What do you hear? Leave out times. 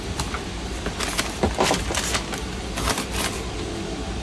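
Cardboard shoebox being opened and handled.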